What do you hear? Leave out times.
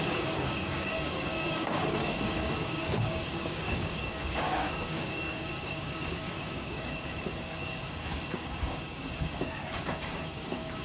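Steady whine and hum from a parked airliner's running machinery, heard while walking off the aircraft.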